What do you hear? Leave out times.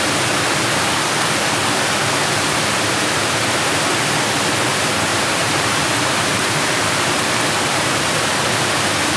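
Small waterfall cascading over rock ledges into a rocky stream: a steady rush of falling water.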